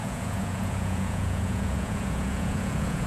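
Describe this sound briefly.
Car and motorcycle engines labouring up a very steep road, a steady low drone.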